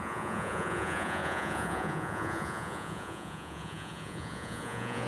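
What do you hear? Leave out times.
Road traffic: a vehicle passes close by.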